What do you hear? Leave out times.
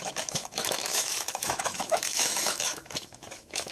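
Cardboard and clear plastic toy car packaging being torn open and crinkled by hand.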